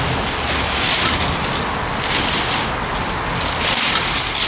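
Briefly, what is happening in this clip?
Dry leaves and brush rustling in a dump cart as they are pushed and tossed with a long-handled tool, with several brief swishes.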